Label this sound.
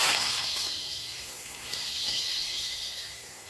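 insects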